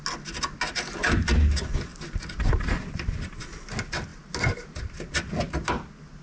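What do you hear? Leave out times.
Steel U-nut being handled and fitted onto a car body's sheet-metal edge: scattered small clicks and knocks at irregular intervals.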